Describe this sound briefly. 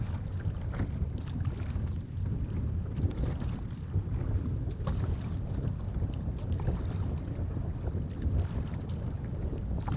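Wind buffeting a bow-mounted camera's microphone, mixed with the repeated splash of a double-bladed paddle entering and leaving the water and water rushing along a surfski's hull under steady forward strokes.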